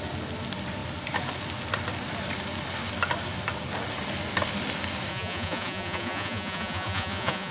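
Pork belly sizzling steadily on a Korean barbecue grill plate over a steady low hum. Metal tongs and chopsticks click sharply against the plate now and then.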